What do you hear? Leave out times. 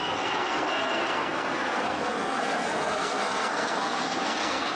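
Jet engine noise from a Boeing 737 flying a banked turn overhead: a steady, loud rushing roar.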